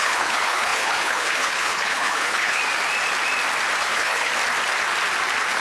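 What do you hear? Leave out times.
Large seated audience applauding, a steady, even clapping.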